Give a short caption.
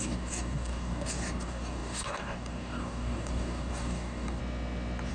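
A few small sharp clicks and taps over a steady low hum.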